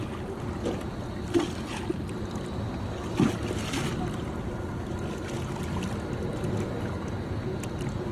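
Steady outdoor wind and water noise at the shoreline, with wind buffeting the microphone, and a few short thumps, the loudest about three seconds in.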